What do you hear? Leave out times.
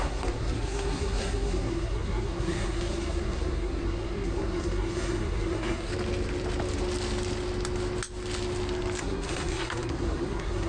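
Food-stall preparation sounds: scattered light clicks and clatter of utensils and cookware over a steady hum and a low rumble.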